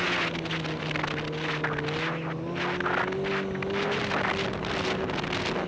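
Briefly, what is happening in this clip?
Snowmobile engine and track running along a snowy trail, the engine note rising and falling with the throttle over a rush of track and snow noise.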